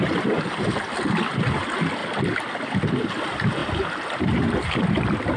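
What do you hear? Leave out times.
Fast river water rushing and splashing around a small paddled canoe as it runs down rapids, in uneven surges, with wind buffeting the microphone.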